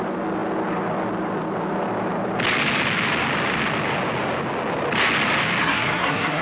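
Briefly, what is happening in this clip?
USS New Jersey's 16-inch main guns firing broadsides.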